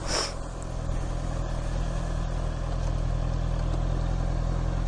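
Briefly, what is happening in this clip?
Honda CBR650R's inline-four engine heard from the rider's seat, with wind noise over the microphone.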